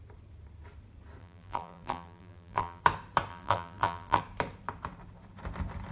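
A kitchen knife chopping down through a baked sponge cake in a metal baking tin. It makes a run of sharp taps, about three a second, that start a couple of seconds in.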